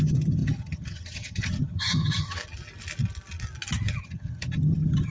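Wind buffeting the microphone in irregular gusts, with faint crackling ticks from a small kindling fire.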